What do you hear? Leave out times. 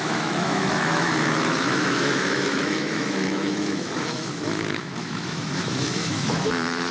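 Several motocross bikes running and revving together, their engine pitch rising and falling constantly.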